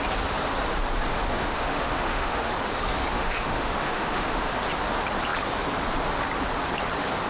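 A shallow stream running over rocks, a steady babble of water with a few faint drips and small splashes.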